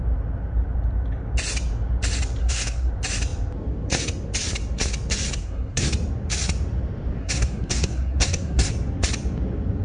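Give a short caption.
Heat-resistant spray paint hissing out in repeated bursts as it is sprayed onto the cast-iron parts.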